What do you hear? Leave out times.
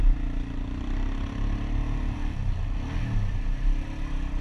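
Suzuki DR-Z400 single-cylinder four-stroke trail bike engine running at low road speed, with a heavy low rumble.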